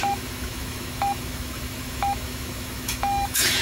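Radio time signal: four short, faint beeps of the same pitch about a second apart, the last one held longer, marking the top of the hour.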